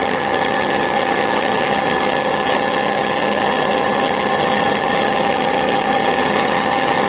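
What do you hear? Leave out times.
Home-built iron-core axial flux pulse motor running at a steady speed.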